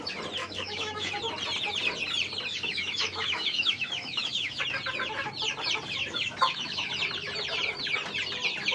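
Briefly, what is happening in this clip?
Chickens clucking in their pens.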